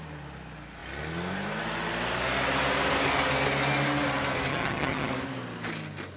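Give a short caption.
Engine of an old military off-road vehicle revving hard, its pitch rising and falling again and again as it is driven fast through the gears.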